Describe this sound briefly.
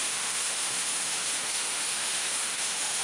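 Heavy downpour.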